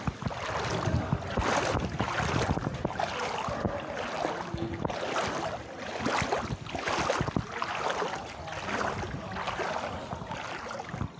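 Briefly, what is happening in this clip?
Wading through floodwater on a street, the water sloshing and splashing with each step in an uneven rhythm.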